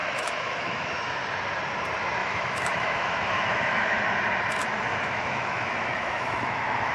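Airbus A320-214 jet engines, CFM56-5B turbofans, running at low taxi power as the airliner rolls slowly along the taxiway. It is a steady rushing hum that swells slightly midway.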